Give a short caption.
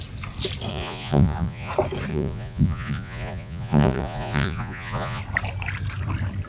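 A crab gill net being hauled by hand into a small boat: scattered knocks and rustles of net and gear against the hull and basket, over a steady low hum.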